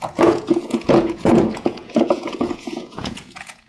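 Cardboard gift box and packaging being handled, with knocks and rubbing, together with a short steady whining tone that comes and goes about four times.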